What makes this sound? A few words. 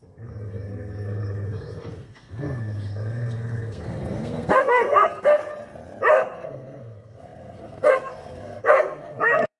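dog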